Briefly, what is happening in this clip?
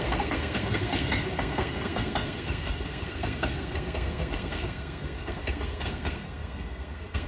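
A JR Shikoku train passing close by, its wheels clattering over rail joints.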